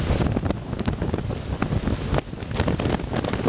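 Storm-force wind buffeting and popping on the microphone, over the rush of heavy storm surf breaking, with a few scattered sharp ticks.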